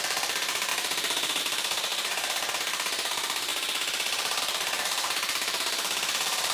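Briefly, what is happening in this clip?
Pneumatic air hammer with a round forming head rapidly pounding sheet metal over a sandbag, flow forming it, running without a break.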